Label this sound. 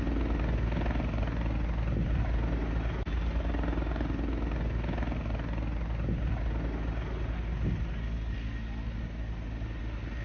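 helicopter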